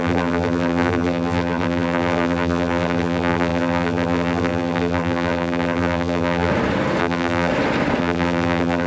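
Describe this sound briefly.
Small engine of a miniature railway locomotive running steadily as the train travels along the track.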